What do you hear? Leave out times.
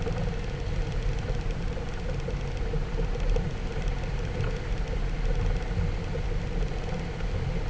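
Motorboat engine running steadily as the boat cruises, with a steady hiss over it.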